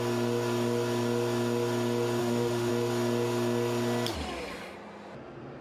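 Lathe motor running with a steady hum while it spins an acrylic pen blank on its mandrel; about four seconds in it is switched off with a click and winds down, leaving a much quieter background.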